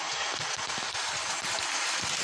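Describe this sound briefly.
Model train running on its track.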